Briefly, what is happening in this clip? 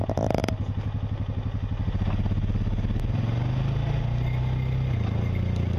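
Off-road vehicle engine running steadily as it drives down a rough dirt trail.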